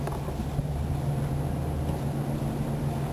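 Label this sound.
car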